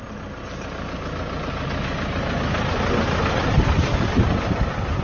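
A car approaching and passing close by. Its noise builds steadily, peaks about three and a half seconds in, then starts to fade.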